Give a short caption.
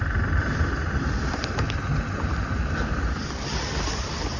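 Outdoor ambience by the water: wind rumbling on the microphone.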